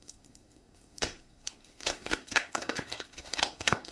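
Deck of tarot cards being shuffled and handled by hand: a quick, irregular run of card snaps and flicks that starts about a second in and grows busier toward the end.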